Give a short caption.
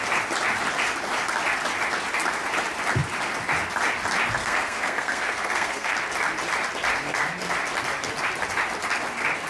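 A large audience applauding in a long, sustained ovation.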